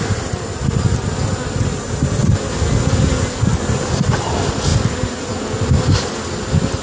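Honey bees buzzing steadily over an open hive, with repeated low bumps on the microphone and two sharp clicks, about four and six seconds in.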